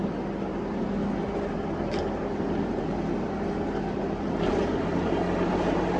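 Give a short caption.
Dennis Dart SLF bus's diesel engine pulling hard under acceleration, with the loud blare of a blown exhaust.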